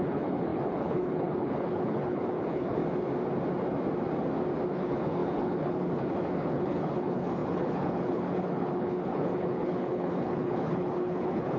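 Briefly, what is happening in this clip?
A JR 115-series electric train approaching through the tunnel: a loud, steady rumble that grows slowly.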